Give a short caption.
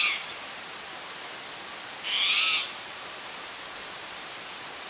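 An unidentified animal calling.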